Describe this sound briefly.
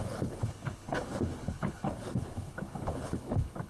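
Bread dough being kneaded by hand in a large aluminium bowl.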